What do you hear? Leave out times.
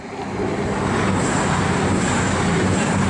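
Fast passenger train passing through the station without stopping.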